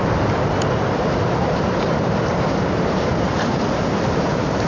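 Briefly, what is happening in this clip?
Wind buffeting the microphone with a low rumble.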